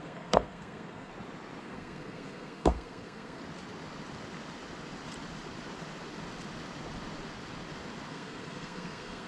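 Two sharp knocks about two and a half seconds apart, over a steady rushing hiss.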